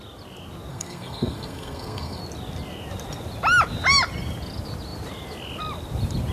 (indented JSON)
{
  "title": "gulls near boat harbour in Puise, Estonia",
  "description": "Gulls, wind, skylark, Estonia, Matsalu, Puise",
  "latitude": "58.77",
  "longitude": "23.45",
  "altitude": "3",
  "timezone": "Europe/Tallinn"
}